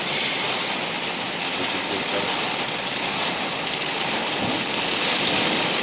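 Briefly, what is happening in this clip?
Hail and rain drumming on a minibus's roof and windows, heard from inside the cabin as a dense patter of many small sharp hits.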